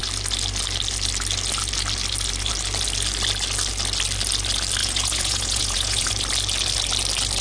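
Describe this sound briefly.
Thick chicken vindaloo curry simmering in the pan, a steady bubbling with many small pops and spits, over a steady low hum.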